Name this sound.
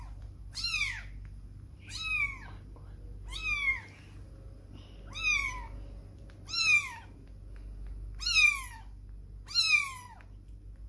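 kitten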